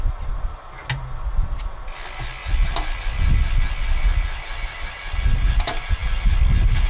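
Uneven low rumble, like wind buffeting the microphone, throughout. A steady high hiss starts abruptly about two seconds in and cuts off sharply about five seconds later, with a few sharp clicks in between.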